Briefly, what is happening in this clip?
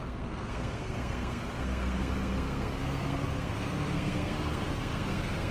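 Loaded heavy lorry driving along, its diesel engine running steadily under a haze of road noise.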